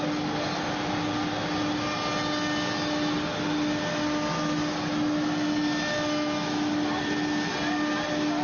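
Disc-ATC CNC router running: its spindle gives a steady tone over an even rushing machine noise.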